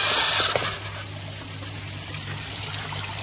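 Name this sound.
RC car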